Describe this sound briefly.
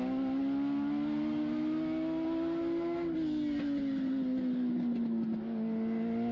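INEX Legend car's Yamaha four-cylinder motorcycle engine racing, heard from inside the cockpit.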